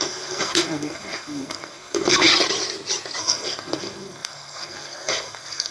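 A metal slotted skimmer scraping and clinking against an iron karahi as fried eggplant pakoras are lifted out of hot oil, with a few sharp knocks, over the oil's sizzle. Brief indistinct voices are mixed in.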